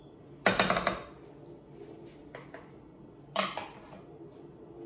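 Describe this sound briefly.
A spatula scraping and knocking against a plastic mixing bowl as chocolate cake batter is scraped out into a metal cake pan. There are three short bouts of clatter.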